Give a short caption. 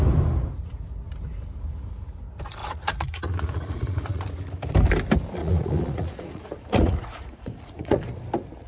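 Clicks, knocks and rustling from a pickup truck's doors and gear being handled.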